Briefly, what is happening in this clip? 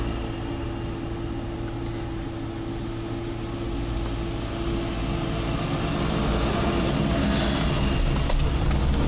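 2010 Jeep Wrangler JK's 3.8-litre V6 idling steadily on new spark plugs, running smoothly with no misfire.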